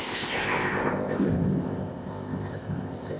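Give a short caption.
An express train hauled by a WAP7 electric locomotive passes at speed, its LHB coaches' wheels clattering rhythmically over the rail joints.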